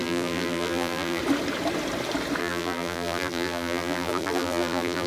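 Homemade HHO (oxyhydrogen) heater running: a steady, watery fizzing hiss with faint scattered crackles.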